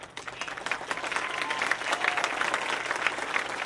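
Audience applauding: the clapping starts shortly after the beginning and swells within about a second, then holds steady.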